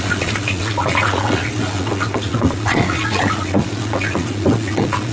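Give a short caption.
Water lapping and dripping against the hull of a small wooden boat, with scattered light knocks and taps as a fishing handline is handled over the side.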